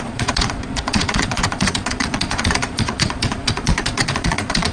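Rapid, irregular computer-keyboard typing clicks, several keystrokes a second, stopping abruptly near the end.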